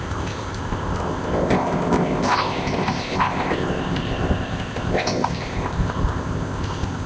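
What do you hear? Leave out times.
Airflow buffeting the microphone of a camera carried on a paraglider in flight.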